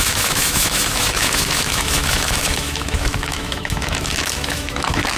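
Plastic zip-top bag crinkling and rustling as it is handled and filled with dry fish-fry breading mix.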